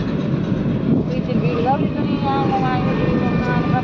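Steady low road and engine noise inside the cabin of a moving car, with faint voice-like pitched sounds over it in the second half.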